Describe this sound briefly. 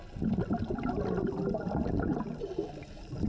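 Underwater gurgling and bubbling recorded through a camera housing, swelling in two surges.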